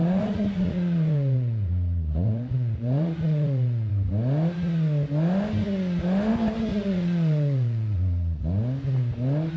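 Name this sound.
car exhaust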